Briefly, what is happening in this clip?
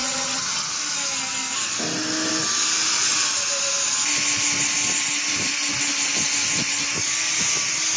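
Electric angle grinder running steadily with an abrasive disc, grinding rust off a steel hedge shear blade. It makes a continuous whine over a grinding hiss, its pitch wavering slightly as the disc is pressed on the metal.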